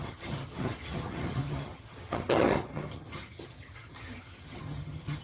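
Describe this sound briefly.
Household cleaning noises.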